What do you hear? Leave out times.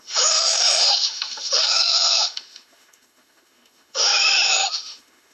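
Recorded animal sounds.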